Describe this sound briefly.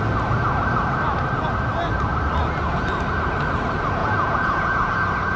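A siren sounding continuously.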